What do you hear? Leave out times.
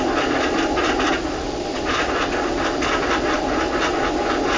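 Receiver hiss from a Yaesu FT-847 listening through a 222 MHz transverter, heard through a narrow audio filter. A faint steady tone.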